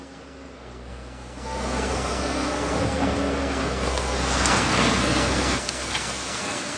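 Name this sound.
excavator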